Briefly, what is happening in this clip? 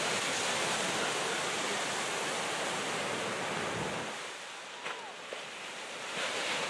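Ocean surf breaking on a sandy beach.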